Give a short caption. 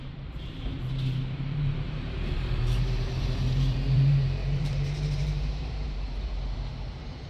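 A motor vehicle's engine running close by.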